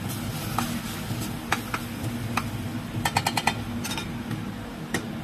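A white plastic spoon stirring diced carrots, potato and onion in a stainless steel saucepan, knocking against the pan in scattered clicks, with a quick run of about six taps a little past three seconds in. A steady low hum runs underneath.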